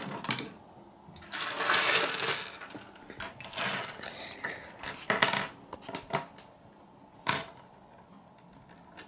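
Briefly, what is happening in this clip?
Plastic K'nex rods and connectors rattling and clicking against a wooden tabletop as they are picked up and fitted together. The sound comes in irregular bursts of clatter with a few single sharp clicks.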